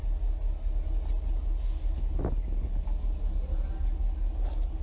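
School bus running with a deep, steady rumble heard from inside the cab, with a couple of brief rising-and-falling sweeps over it.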